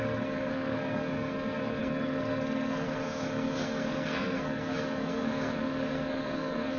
oscillating high-pitched sound of a electric generator that sends interferential current into treated area on patients body. also hum of its cooling fan and conversation of medical staff.